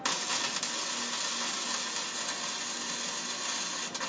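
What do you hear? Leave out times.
Electric arc welding: a steady crackling sizzle of the welding arc as a reinforcement plate is welded onto the subframe's motor-mount bracket.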